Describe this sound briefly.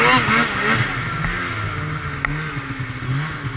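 Polaris snowmobile engine revving up and down as the sled ploughs through deep powder, the pitch rising and falling repeatedly.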